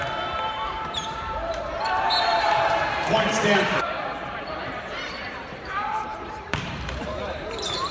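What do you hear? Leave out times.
Indoor volleyball play in a large arena: repeated thuds of the ball being served, passed and hit, mixed with players and spectators shouting and talking.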